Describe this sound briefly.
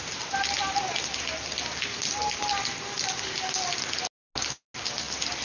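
Steady rain falling: a dense hiss full of small drop patters.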